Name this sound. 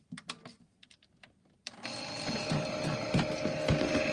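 washing machine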